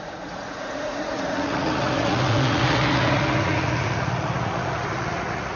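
A motor vehicle passing by: low engine running and road noise swell to a peak about two and a half seconds in, then fade away.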